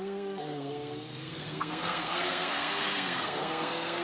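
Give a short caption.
Fiat Seicento rally car's engine revving hard on a special stage, its pitch climbing and dropping again and again as the driver accelerates, shifts and lifts off through the corners.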